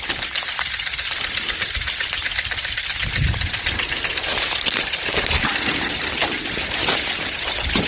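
Overhead frost-protection sprinklers running in an avocado orchard: a steady hiss of spraying water with a rapid, even ticking throughout, one sharper click about halfway, and a few low thumps.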